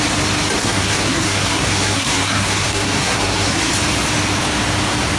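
Semi-automatic strapping machine running with a steady hum, with a few short clicks as plastic straps are pulled tight around a stack of cardboard sheets.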